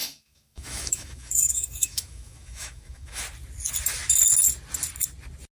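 Light metallic clinks and jingling from a small aluminium carabiner, bent open by a break test, and its loose wire gate being handled, over a faint low hum.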